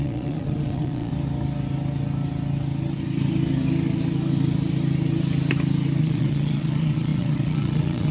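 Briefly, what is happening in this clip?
A steady low engine hum.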